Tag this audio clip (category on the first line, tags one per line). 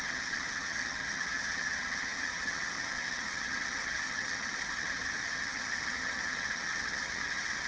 Soundscapes > Nature
artistic-intervention
soundscape